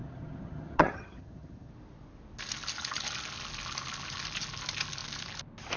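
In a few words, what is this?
water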